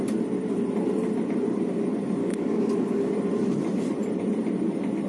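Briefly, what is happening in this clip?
Intercity passenger train running along the track, heard from inside the carriage.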